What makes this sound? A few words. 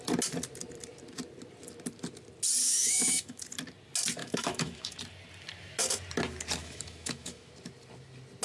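electric screwdriver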